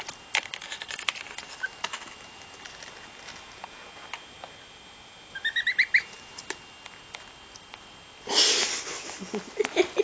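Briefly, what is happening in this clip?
A gosling's feet and bill clicking and tapping on a laptop keyboard.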